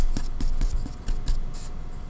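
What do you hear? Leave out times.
Flat paintbrush loaded with acrylic paint scratching and rubbing across paper in many short, irregular strokes.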